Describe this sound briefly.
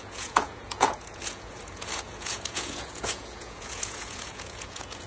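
Folded silk sarees rustling and crinkling as they are handled and flipped over.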